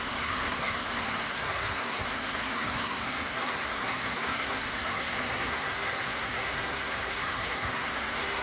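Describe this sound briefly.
Healthy Ford 2.5-litre four-cylinder engine idling steadily, with only the slight top-end noise normal for these engines and none of the knocking of a cracked cylinder block.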